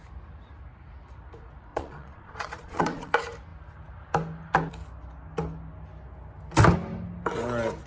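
Steel pry bar clinking and knocking against the edge of a Jaguar V12's cast oil pan sandwich plate as it is levered loose. The plate is glued on with silicone sealant. About eight sharp metallic clinks, some leaving a short ringing tone, the loudest about six and a half seconds in.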